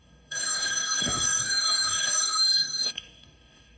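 A telephone ringing: one long, steady ring that starts about half a second in and stops about three seconds in, with a click as it ends.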